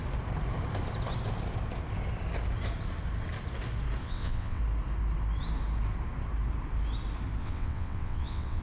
all the mornings of the ... - jun 9 2013 sunday 09:23
Maribor, Slovenia, 9 June